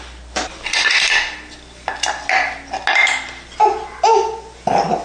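Toy puzzle pieces clicking and clattering, with a few short vocal sounds from a toddler in between.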